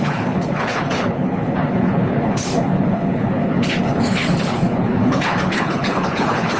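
Motor-driven horizontal grinding wheel running with a steady low rumble as a kitchen-knife blade is held flat against it. There are two brief sharper scrapes, a little under 3 seconds in and again about a second later.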